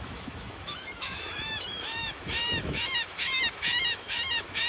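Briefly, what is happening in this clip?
Seabirds in a beach flock of gulls and terns calling.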